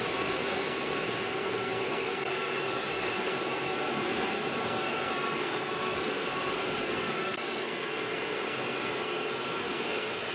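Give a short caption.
PVC pipe extrusion line running: a steady, loud mix of machine hum and hiss from its motors, pumps and fans, with several steady whines.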